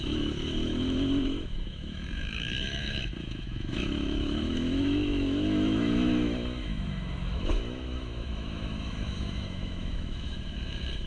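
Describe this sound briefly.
2019 Kawasaki KX250 four-stroke single-cylinder motocross engine ridden hard, heard close from the bike. The revs climb and drop off several times as the rider accelerates and shifts along the track.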